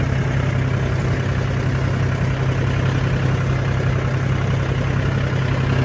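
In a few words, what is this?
tractor engine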